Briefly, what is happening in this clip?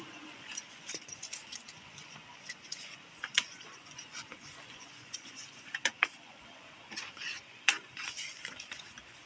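Handling a small zippered fabric pouch: scattered light clicks, taps and fabric rustling as things are handled in it.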